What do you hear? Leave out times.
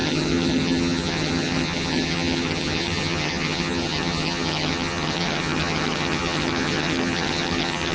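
Muddy floodwater rushing across a road, a steady hiss.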